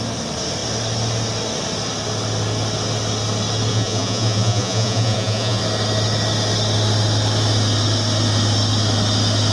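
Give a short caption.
Diesel engine of a loaded three-axle Mitsubishi truck pulling up a steep grade.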